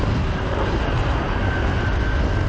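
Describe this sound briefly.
PGO Tigra 150 scooter's single-cylinder engine running at riding speed, mixed with heavy wind rush on the rider's camera microphone.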